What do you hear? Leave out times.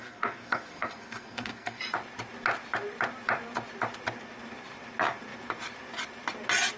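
Kitchen knife chopping soft tomato on a wooden cutting board.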